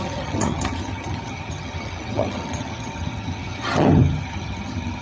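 Wooden panel door worked by its handle: light clicks about half a second in, then the door bangs shut about three and a half seconds in, and a shorter knock follows near the end.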